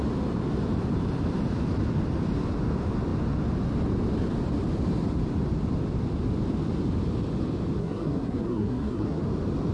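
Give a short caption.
Ocean surf washing and breaking over a rocky shore, with wind rumbling on the microphone; a steady, unbroken wash of noise.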